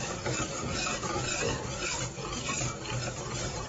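Whisk stirring crêpe batter in a bowl, mixing in the melted butter just added: a fairly faint, irregular run of scratchy strokes, a few a second.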